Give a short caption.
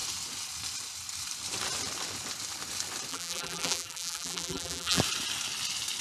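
Sausages sizzling in a frying pan held over an open campfire: a steady hiss with occasional sharp pops.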